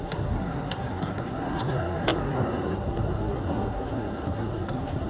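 Scattered light clicks from an Opel Vectra's climate-control temperature knob being pressed and turned, over a steady low hum in the car cabin.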